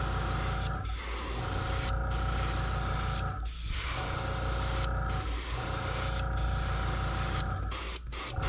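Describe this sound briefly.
Airbrush spraying paint onto a crankbait lure.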